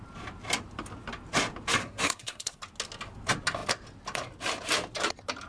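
Fuel door release cable of a Nissan 350Z being pulled out through the footwell trim, scraping and clicking irregularly against the plastic panels and body.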